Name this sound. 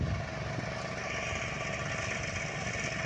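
rice thresher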